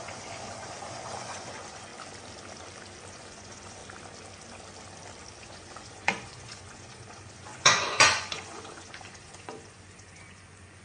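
A wooden spatula stirring a pan of simmering Kerala beef stew as the thick first coconut milk is poured in: a soft, wet sizzling hiss that slowly fades. A click about five and a half seconds in, and two sharp knocks about seven and a half seconds in.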